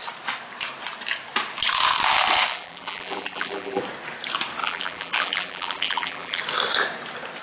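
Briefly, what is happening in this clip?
Eating at a table: a foil-lidded cream cheese portion cup opened, a butter knife scraping cream cheese onto toasted crusty bread, and crunchy bites, with many small clicks of knife and dishes.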